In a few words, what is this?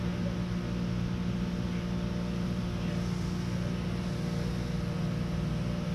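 machine hum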